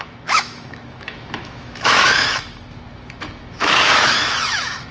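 Cordless impact driver backing out the oil pan bolts of a TH350 automatic transmission in two bursts, about two seconds in and again near four seconds, the second longer and winding down in pitch as it stops.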